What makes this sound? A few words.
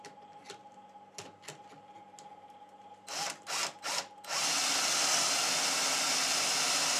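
drill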